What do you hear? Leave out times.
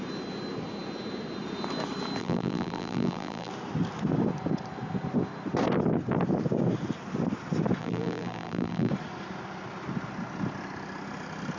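A 1995 Mazda Miata's 1.8-litre four-cylinder engine idling steadily.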